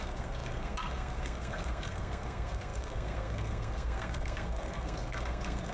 Utena, Lithuania, rain ends...
waiting for the rain to stop. sennheiser ambeo headset recording
Utenos apskritis, Lietuva, 11 November 2021